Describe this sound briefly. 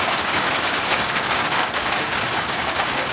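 Rain shower falling steadily, an even hiss of drops that slowly grows a little quieter.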